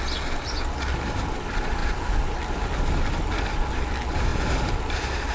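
Wind buffeting the microphone of an action camera on a moving bike: a steady low rumble with a rushing noise over it.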